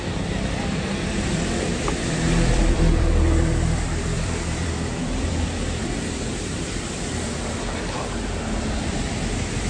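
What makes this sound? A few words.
road traffic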